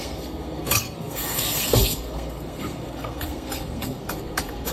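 Kitchen handling sounds as a knife starts cutting slits in a raw turkey in a roasting pan: a short rush of water-like hiss about a second in, a knock near two seconds, then a run of light clicks.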